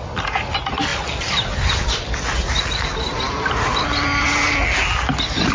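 A drawn-out animal call lasting about a second, starting about three and a half seconds in. A sharp click comes about half a second in.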